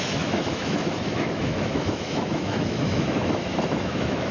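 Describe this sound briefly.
Freight train's container wagons rolling past at speed: a steady loud rumble of wheels on rail.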